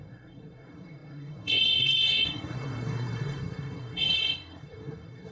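A vehicle horn honking twice, a longer honk about one and a half seconds in and a short one about two seconds later, over a low rumble.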